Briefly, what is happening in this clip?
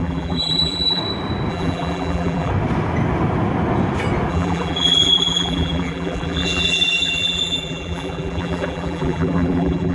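Long intermodal freight train of container and swap-body wagons rolling past with a steady low rumble, its wheels giving short high squeals several times.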